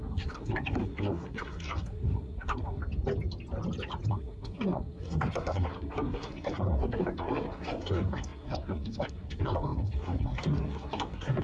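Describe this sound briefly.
Small waves lapping and slapping irregularly against the hull of a drifting small boat.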